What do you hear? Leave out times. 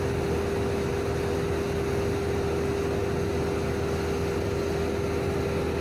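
Steady machinery drone of a FireBox Series 220 air curtain burner's blower running, with one constant humming tone, while a mini excavator works close by feeding slash into the burn chamber.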